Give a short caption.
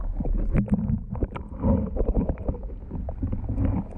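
Muffled water sloshing and swirling around a camera held just under the surface of a shallow lake, with frequent small knocks against the housing.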